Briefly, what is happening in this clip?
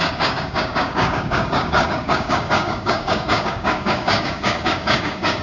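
Durango & Silverton narrow-gauge steam locomotive approaching, with hissing steam.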